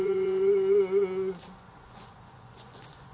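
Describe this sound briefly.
A man's singing voice holds one long, steady note with a slight waver, with no accompaniment heard.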